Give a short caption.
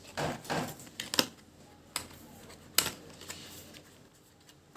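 Unboxing handling noise: scattered light clicks and taps as the watch's charger and packaging are handled.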